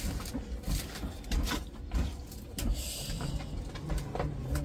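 Scattered light taps and rustles of plastic-bagged diamond-painting drill packets being handled on a wooden table.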